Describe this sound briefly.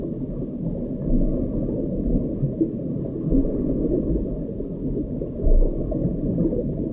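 Muffled underwater rumble heard through an underwater camera's microphone beneath lake ice.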